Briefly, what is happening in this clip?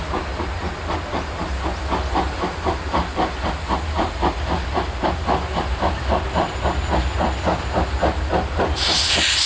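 Steam tank locomotive C11 207 working towards the listener.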